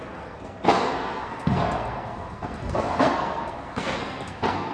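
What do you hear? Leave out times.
Padel rally.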